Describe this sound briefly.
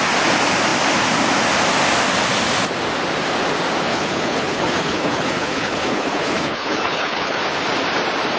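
Loud, steady rush of a large waterfall heard close up in its spray: Vernal Fall on the Merced River.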